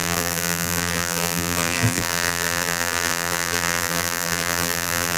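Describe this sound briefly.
Shredded cabbage sizzling softly in a nonstick kadai as it is stirred with a wooden spatula.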